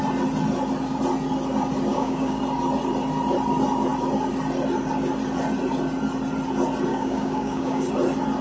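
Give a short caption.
Cabin of a ZiU-682G trolleybus standing still: a steady, unchanging hum from the onboard machinery, with traffic noise from the street.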